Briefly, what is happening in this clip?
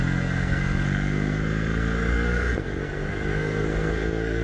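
BMW R1200R LC's boxer-twin engine on the move, its pitch climbing again and again under acceleration and dropping back at gear changes and when the throttle closes, over a steady hiss.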